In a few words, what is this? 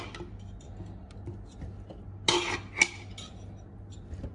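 cutlery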